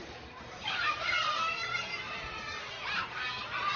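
Young children's high-pitched voices calling out and chattering, in two stretches: one about a second in and one near the end.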